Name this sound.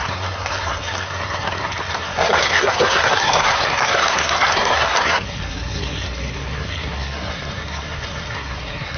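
flowing water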